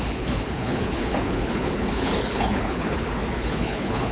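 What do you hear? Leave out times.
R68 subway train running past close by along the platform: a steady loud rumble of steel wheels on rail.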